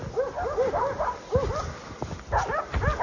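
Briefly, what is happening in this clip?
A large pack of stray dogs barking and yelping in many overlapping voices, baying at a wild boar they have surrounded.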